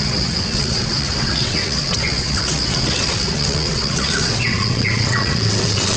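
Steady high-pitched insect drone, with a few short chirps about four and a half seconds in.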